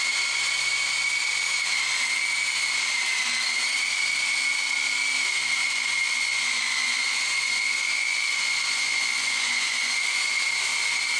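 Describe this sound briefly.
Small electric coaxial RC model helicopter's motors and rotors giving a steady high-pitched whine in flight.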